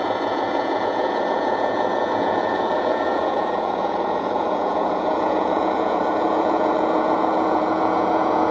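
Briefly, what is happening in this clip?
Recorded Class 58 diesel engine (Ruston V12) sound played by the DCC sound decoder through the small speakers of a Heljan model locomotive, running under power as the loco pulls away with its train.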